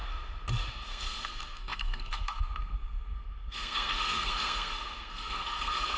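A single sharp shot from an airsoft sniper rifle about half a second in, then a few lighter clicks, over a steady background hiss.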